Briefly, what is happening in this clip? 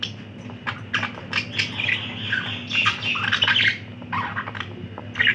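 Budgerigars chattering and warbling: a continuous busy run of chirps, twitters and short squawks.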